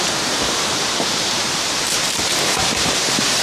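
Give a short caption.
Footsteps and rustling through trailside undergrowth on a forest path, over a faint steady outdoor hiss.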